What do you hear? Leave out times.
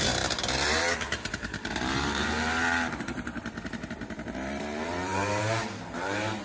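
Piaggio Zip scooter running a swapped-in 125cc Piaggio Runner engine, pulling away and accelerating, its engine note rising and falling several times as the throttle is worked.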